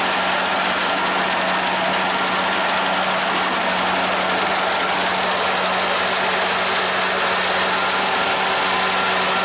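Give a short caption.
Kubota ARN460 combine harvester's diesel engine and threshing machinery running steadily with a constant drone while it cuts rice.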